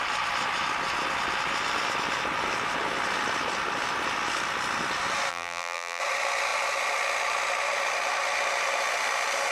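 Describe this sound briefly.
MTZ 952.4 tractor's four-cylinder diesel engine working steadily under load as it pulls a plough.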